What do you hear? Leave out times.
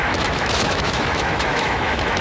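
Locomotive-hauled passenger train running at speed, heard from an open window: a steady rush of wind on the microphone over the rumble of wheels on the rails.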